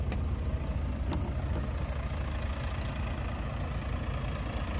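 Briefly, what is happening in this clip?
Scania R tractor unit's diesel engine idling steadily, a constant low hum.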